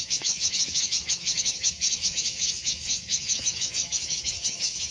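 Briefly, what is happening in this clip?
Insects chirping: a dense, high-pitched pulsing at a fast, even rate that keeps going without a break.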